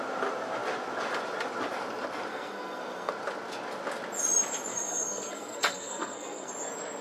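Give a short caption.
Melbourne tram running on its rails, heard from the driver's cab: a steady running noise of wheels on track.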